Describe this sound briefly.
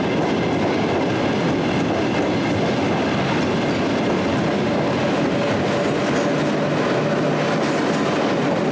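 London Underground battery locomotives and their train of flat engineering wagons running through a deep-level tube station platform. The wheels rumble and clatter steadily over the rails, with the sound held in by the tunnel.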